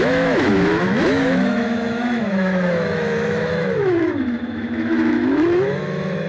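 FPV drone's electric motors and propellers buzzing loudly as heard from the onboard camera, the pitch swooping up and down with the throttle: a quick rise and fall about a second in, a dip around the middle, and a climb back near the end.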